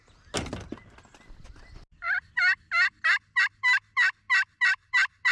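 Turkey pot call worked with a wooden striker, running a series of about a dozen evenly spaced hen yelps, about three a second, each breaking from a high note down to a lower one; the yelping starts about two seconds in, after a short knock.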